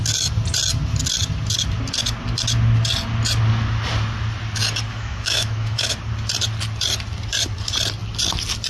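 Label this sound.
knife scraping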